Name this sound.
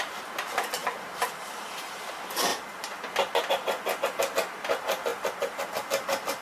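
fleshing knife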